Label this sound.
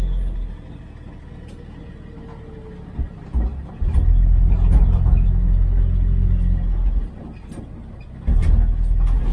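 car engine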